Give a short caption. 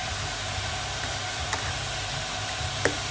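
Steady hiss from the Märklin 16051 toy steam engine's fired boiler as it heats toward working pressure, with a low hum under it and a few faint ticks from the oil bottle's needle spout touching the engine.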